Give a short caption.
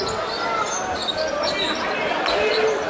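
A basketball being dribbled on a hardwood court, with faint voices from the crowd in the arena.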